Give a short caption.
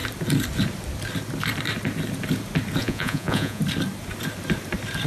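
Small spoon stirring a thick yogurt-and-honey paste in a ceramic bowl: faint, irregular clicks and taps as the spoon knocks and scrapes against the bowl.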